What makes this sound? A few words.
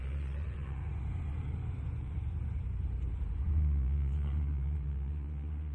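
vehicle engine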